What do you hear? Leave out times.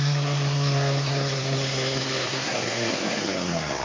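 International Harvester 1066 Turbo tractor's turbocharged six-cylinder diesel running hard at full load, pulling a weight-transfer sled.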